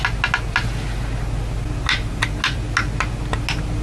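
Plastic buttons on an Asus ROG gamepad clicking as they are pressed: a quick run of about five clicks, a pause, then about eight more from about one and a half seconds in, the first of these the loudest.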